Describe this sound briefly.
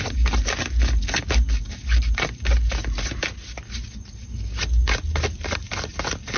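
Tarot cards shuffled by hand: a quick, irregular patter of card flicks and slaps, with dull low bumps of the hand and deck.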